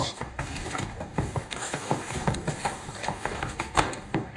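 Irregular clicking and crackling of a white plastic takeout container being handled and opened, several clicks a second, with one sharper click about four seconds in.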